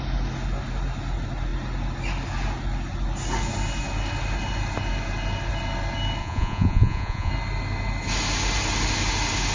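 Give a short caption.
Adelaide Metro 3000/3100-class diesel railcar standing at the platform with its engine running, a steady low drone.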